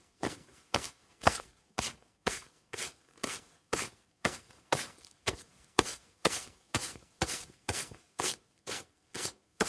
Beating Carpet Rug Cleaning Hard Pack
Beat, field-recording, Fabric, Carpet, tempo, Hard, Beating, Clothes, Desert, Pack, Cotton, Sample, Fast, Indoors, Washing, Dust, Hot, Drum, Drying, Rug, Cleaning, Kitchen, Dry, Garden